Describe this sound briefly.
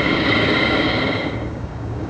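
A woman breathing slowly and audibly: two long breaths.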